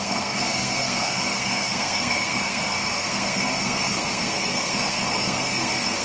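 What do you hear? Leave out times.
A machine runs steadily and without a break: a constant mechanical rush with a high whine and a low hum beneath it, with no change in speed.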